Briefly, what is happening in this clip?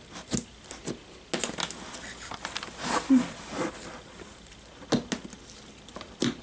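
Slime with clay mixed in being stretched and kneaded by hand, giving irregular sticky clicks and small tearing pops as it pulls apart and is pressed together.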